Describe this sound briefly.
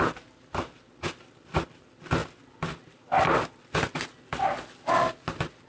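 Kitchen knife chopping garlic on a cutting board.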